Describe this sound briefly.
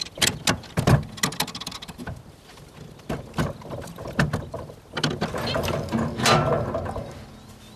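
Irregular metal knocks and clanks from coupling a trailer seat cart's hitch bar to a two-wheel walk-behind tractor, with scraping and rustling in between.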